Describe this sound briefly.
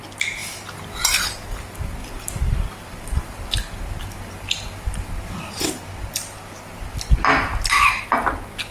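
A person chewing and eating spoonfuls of soft cooked greens close to the microphone.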